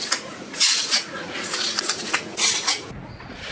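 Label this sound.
trowel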